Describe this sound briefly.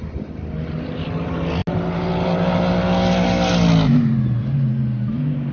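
Race car engines going by on the circuit.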